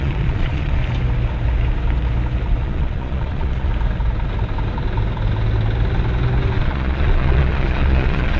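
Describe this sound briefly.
Queued trucks' diesel engines idling, a steady low rumble.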